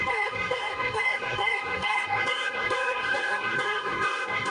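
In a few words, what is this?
car horn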